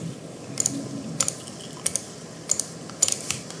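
A few faint, scattered computer mouse clicks against near silence, as fills are applied to one shape after another.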